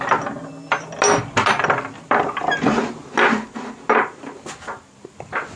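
Irregular knocks and clinks of objects being handled and set down, a dozen or so sharp strikes that thin out near the end.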